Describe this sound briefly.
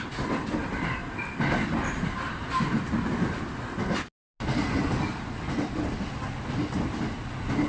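Local train running along the track, heard from on board: a steady rumble with clicks of wheels over rail joints and a thin high squeal of wheel flanges on the tight curves.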